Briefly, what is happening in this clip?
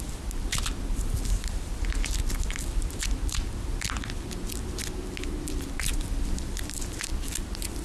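Hands rubbed and pressed together for ASMR, giving dense irregular clicks and crackles with a few short rustling stretches.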